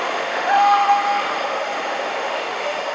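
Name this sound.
crowd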